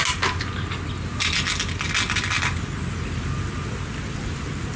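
Diana 48 spring-piston air rifle being cocked with its side lever: a sharp metallic click at the start, then a run of clicks from the cocking mechanism about one and a half seconds in.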